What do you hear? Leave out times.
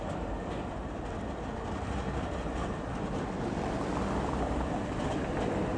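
A GT4 articulated tram approaching and passing close by, its wheels running on street rails, with a whine that glides up and down in pitch as it goes past.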